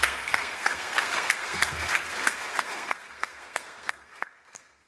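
Audience applauding at the end of a talk. The applause thins to a few scattered claps near the end, then stops abruptly.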